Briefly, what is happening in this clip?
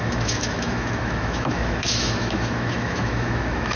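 Aluminium foil crinkling in a few short rustles, with light clicks, as a brisket is handled on it. A steady low hum runs underneath.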